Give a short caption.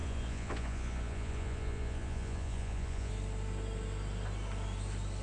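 Hydraulic excavator engine running with a steady low drone, heard from the operator's cab.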